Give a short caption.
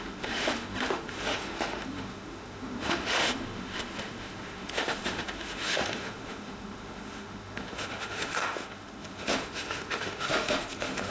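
Cardboard chocolate box being handled.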